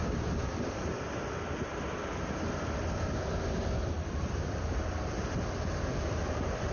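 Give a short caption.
Diesel engine of heavy road-construction machinery running under load with a deep, steady rumble.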